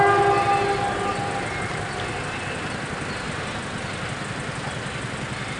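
The tail of a train's horn fades away over the first second or two. After it, the level crossing's bells keep up a steady, fast, faint ringing under a low rumble.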